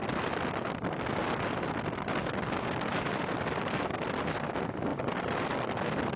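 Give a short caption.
Air rushing past a glider's cockpit in flight, a loud steady rush of wind.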